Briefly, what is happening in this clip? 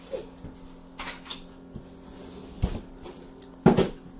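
A few short knocks and thumps from things being handled and set down on a wooden table.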